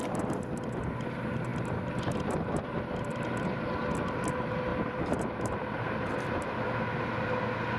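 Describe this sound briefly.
Freight train passing: a diesel locomotive's steady engine hum and the rumble of wheels on rail.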